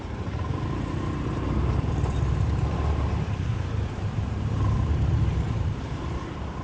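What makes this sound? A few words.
street traffic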